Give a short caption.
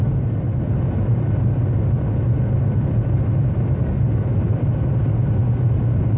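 Cabin noise of a Boeing 737-800 taxiing, heard from a window seat over the wing: its CFM56-7B engines at low power give a steady low rumble with a faint steady whine above it.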